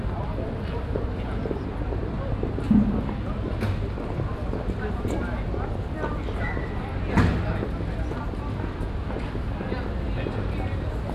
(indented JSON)
{
  "title": "Altstadt, Bremen, Deutschland - bremen, unter lieben frauen kirchhof, flower market",
  "date": "2012-06-13 14:45:00",
  "description": "At the small old cobble stone square during the regualar flower market. The sound of steps and conversations with the traders under small tents.\nsoundmap d - social ambiences and topographic field recordings",
  "latitude": "53.08",
  "longitude": "8.81",
  "altitude": "20",
  "timezone": "Europe/Berlin"
}